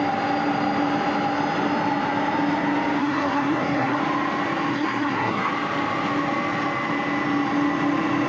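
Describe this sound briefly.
McDonnell Douglas MD-11 freighter's three jet engines at taxi power as the aircraft taxis: a loud, steady rumble carrying a high engine whine.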